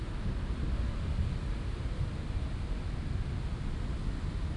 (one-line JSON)
{"title": "Zhongzheng Rd., Keelung City - Traffic Sound and Thunderstorms", "date": "2016-07-18 14:43:00", "description": "Traffic Sound, Thunderstorms", "latitude": "25.13", "longitude": "121.74", "altitude": "4", "timezone": "Asia/Taipei"}